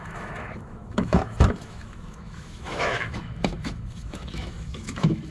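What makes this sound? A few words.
cordless ratchet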